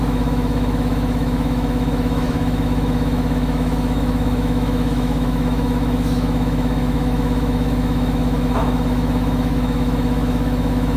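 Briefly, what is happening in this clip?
Hotpoint WM63P front-loading washing machine spinning at a steady speed: an even motor whine over a low drum rumble.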